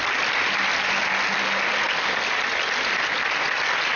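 A large audience applauding: dense, steady clapping that holds at an even level.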